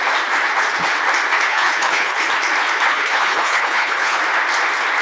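Audience applauding: many people clapping steadily and continuously.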